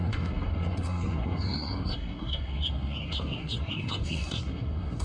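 A tennis ball struck sharply by a racket at the very start, followed by a few fainter knocks. From about one and a half seconds in, a bird sings a quick run of about ten short, high chirping notes lasting about three seconds, over steady low background noise.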